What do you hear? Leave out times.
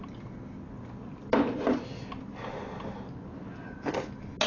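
Spoon and chopsticks knocking and scraping against a metal pot, a small bowl and a ceramic plate while soup is ladled out and kimchi picked up: scattered sharp clinks.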